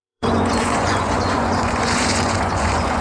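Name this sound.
outdoor ambience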